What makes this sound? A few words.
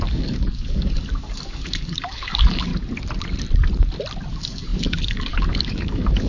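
canoe paddle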